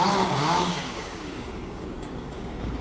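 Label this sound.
engine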